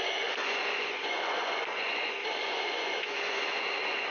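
Steady hiss of a chase aircraft's cockpit intercom and radio channel between transmissions, with a faint steady hum and a few light clicks.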